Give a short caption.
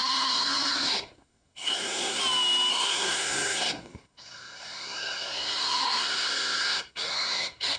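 Cordless drill driving screws to mount a bench vise on a plywood top.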